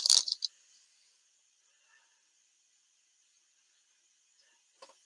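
Brief crackly rattle of a plastic needle package being handled and set aside, then near silence with a faint steady hiss and one small click about four and a half seconds in.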